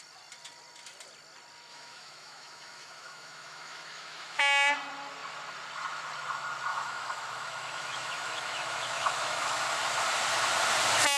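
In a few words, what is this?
diesel locomotive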